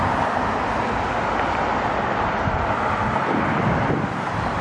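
Steady hiss of road traffic, vehicle tyres and engines running by without a break.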